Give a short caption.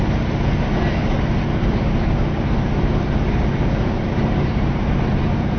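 Inside a Class 156 Sprinter diesel multiple unit on the move: the steady drone of its underfloor diesel engine mixed with wheel and track rumble.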